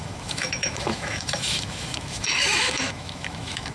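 Pliers and a metal rod working on the cotter pin in the axle nut of an MGB rear hub: a run of small metal clicks, then a short scrape ending in a sharp click, and one more click near the end.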